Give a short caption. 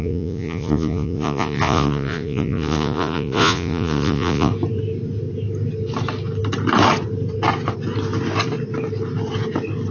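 A taped cardboard box being cut open with a knife and its flaps torn and pulled back: a run of short scraping and ripping sounds.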